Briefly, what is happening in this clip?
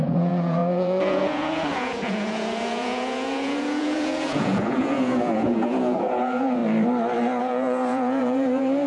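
Suzuki Hayabusa inline-four motorcycle engine in a Fiat 500 race car, revving hard and dropping again and again as the car accelerates, shifts and brakes through a slalom.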